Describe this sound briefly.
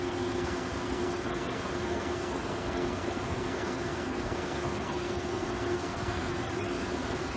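Freight train of tank wagons rolling past.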